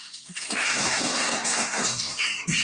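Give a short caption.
Audience applauding.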